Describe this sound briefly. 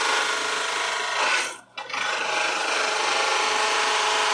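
Drill press running with a workpiece held against its spinning bit: a steady machine whine over a noisy hiss.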